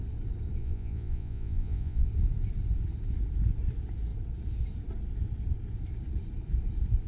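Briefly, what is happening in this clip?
Low, steady rumble of a mountain bike rolling over a rough dirt trail, picked up by a camera riding on the bike or rider, with wind and small jolts from the bumps.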